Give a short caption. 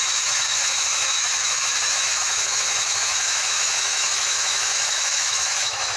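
Vertical band saw running and ripping a timber plank lengthwise, a loud, steady high-pitched hiss and whine of the blade in the wood.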